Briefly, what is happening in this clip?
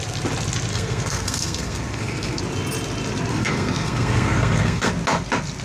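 Battered potato fritters deep-frying in hot oil in a kadai, a faint steady sizzle.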